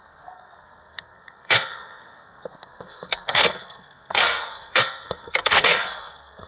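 Z37 Zombie Siege toy airsoft rifle firing a string of single shots: sharp snaps, the first about one and a half seconds in, then six or so more at uneven spacing over the next four seconds, the last ones coming quickly together.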